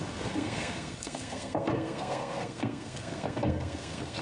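A metal combination square and cabinet hinge handled against a wooden cabinet door while the hinge is squared up in its cup: light rubbing with a few sharp clicks and knocks about a second apart.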